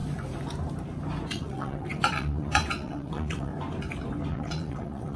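A metal fork clinking and scraping against a ceramic plate, with a string of sharp taps from about one and a half seconds in, over a low steady hum.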